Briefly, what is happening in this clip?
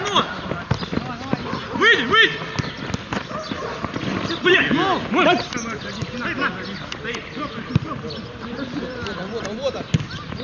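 Footballers calling out to each other on the pitch in short bursts, with scattered sharp thuds of the ball being kicked.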